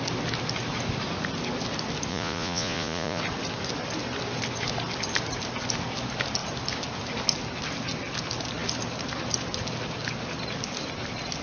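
Footsteps walking on an asphalt path: scattered light clicks and scuffs over a steady background hiss and low hum.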